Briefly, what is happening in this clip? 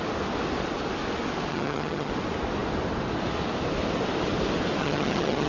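Steady rush of surf foaming in and out over the shallow beach wash, with some wind on the microphone.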